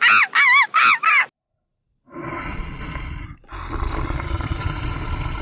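Baboon calls: a quick run of short, high, arching calls, about three a second, that stops about a second in. After a brief gap, a brown bear growls, low and rough.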